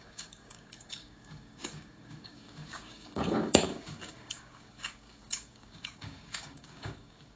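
A person chewing oysters close to the microphone, with many small mouth clicks. Just under four seconds in there is one louder burst ending in a sharp click.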